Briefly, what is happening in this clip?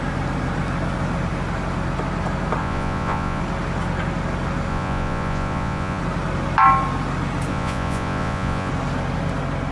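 New Holland T8 tractor engine idling steadily, with sharp metal-on-metal clanks from work on the ripper bedder's shank during a field repair.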